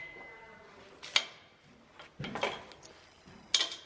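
Metal tack fittings clinking: a sharp clink with a brief ringing tone at the start, another clink about a second and a half later, and a third near the end, with a duller rustle between them.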